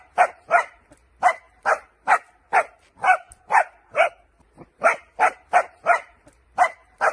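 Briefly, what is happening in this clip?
A young dog barking repeatedly on command for a toy it may not touch.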